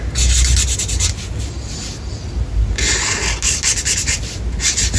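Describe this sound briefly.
Marker nib drawing short strokes on tracing paper: faint, quick scratchy strokes in runs with brief pauses between them.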